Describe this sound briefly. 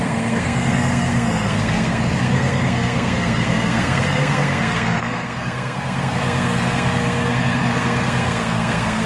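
Diesel engine of a farm tractor running steadily under load while its rear-mounted snow blower throws snow, with a continuous rushing wash of noise over the engine's hum.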